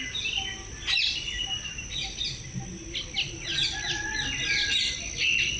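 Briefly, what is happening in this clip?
Several birds chirping and calling in quick short notes and trills.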